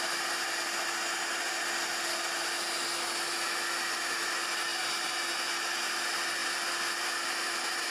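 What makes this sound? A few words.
heat gun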